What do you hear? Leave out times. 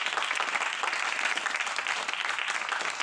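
Audience applauding.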